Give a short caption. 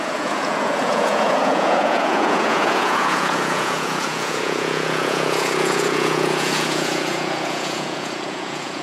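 Road traffic.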